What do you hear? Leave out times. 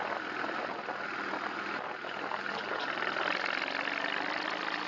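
Cruiser motorcycle engine running under way, mixed with a steady rush of wind and road noise.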